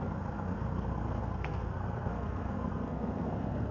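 Small single-engine airplane's piston engine and propeller running at a steady speed, a loud constant drone heard from inside the cockpit.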